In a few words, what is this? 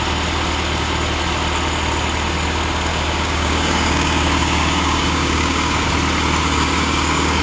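car engine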